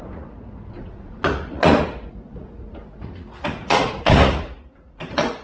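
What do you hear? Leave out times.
Subaru Impreza WRX STI's hood being lowered and shut: a series of sharp knocks and thuds as it is let down onto the latch and pressed closed.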